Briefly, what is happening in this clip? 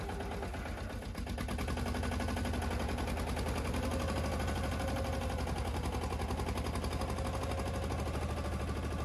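Escort Steeltrac 15 mini tractor's diesel engine chugging under load with a rapid, even exhaust beat as it pulls a chisel plow through dry soil.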